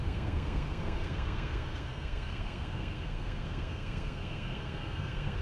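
Steady running noise of an SBB Interregio passenger train at speed, heard inside the carriage: a low rumble of wheels on rails with an even hiss over it.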